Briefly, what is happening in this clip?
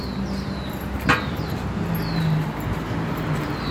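Car traffic driving past on a street.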